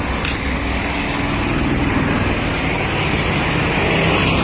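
Steady road traffic noise from passing vehicles, with one sharp clink about half a second in, as of a steel serving spoon against a steel pot.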